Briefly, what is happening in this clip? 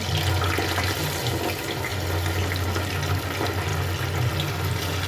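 Battered tofu pieces sizzling in hot cooking oil in a frying pan.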